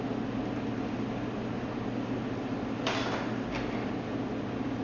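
Metal bench scraper scraping across a plastic cutting board, two short strokes a little over half a second apart about three seconds in, over a steady machine hum.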